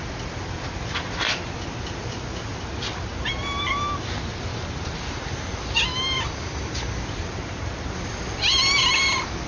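Cat mewing three times, short high calls a couple of seconds apart, the last one longest and loudest. A single sharp click about a second in, over a steady low hum.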